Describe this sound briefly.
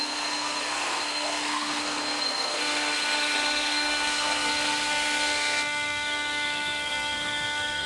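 Home-made CNC router milling a wooden board.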